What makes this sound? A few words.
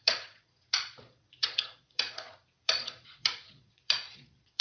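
spoon and bowl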